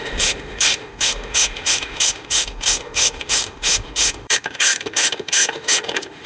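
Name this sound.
ratchet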